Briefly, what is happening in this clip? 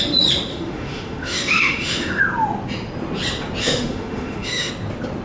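Parrots screeching and squawking.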